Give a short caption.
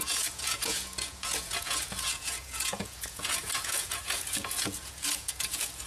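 Steel spades debarking felled logs.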